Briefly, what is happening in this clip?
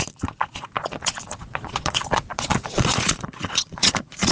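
Close-miked eating: wet chewing and lip-smacking of mouthfuls of rice, with the hand scooping and squeezing rice on a banana leaf, heard as a dense run of irregular clicks and smacks.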